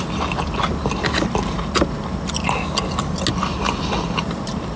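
Close-up chewing of crispy bacon: quiet mouth sounds with scattered small crunches and clicks, three of them sharper than the rest.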